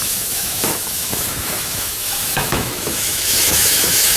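Strips of root vegetables sizzling in a hot frying pan as they are stirred, with two sharp clicks about two and a half seconds in. The sizzle grows louder near the end.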